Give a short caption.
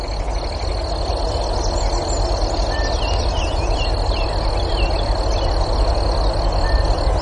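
Low rumble of an approaching train, growing steadily louder, with birds chirping and a steady high-pitched buzz in the background.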